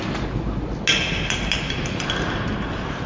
im Dom an einem Teelichfeld, ab und an fallen Münzen in einen Opferstock, Teelicher fallen herunter, abgebrannte Lichter werde beräumt und neue aufgestellt, ein Baby quengelt | in the cathedral beside a field of candle lights, sometimes coins falling in a offertory box, candle lights falling down, burndt down lights are put away and set up new, a baby whines